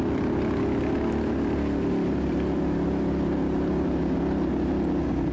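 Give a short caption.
ATV engine running under way, its pitch rising and falling steadily with the throttle.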